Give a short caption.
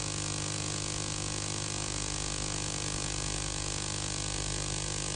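Steady electrical hum with a constant hiss, unchanging throughout; no handling or brushing sounds stand out.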